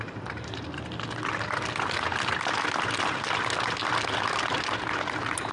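Audience applause, a dense patter of many hands clapping, beginning about a second in and tapering off near the end.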